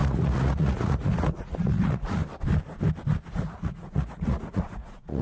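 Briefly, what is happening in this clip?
Fingers scratching fast and hard on a microphone's cover right against the capsule, a dense, rumbling scratch.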